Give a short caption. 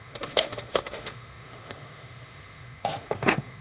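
Cooking at a pot.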